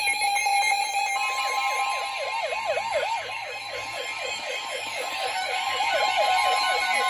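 NOAA Weather Radio tornado warning alert. About one and a half seconds in, the steady 1050 Hz warning alarm tone starts, and a weather radio's warbling siren alarm wails over it several times a second.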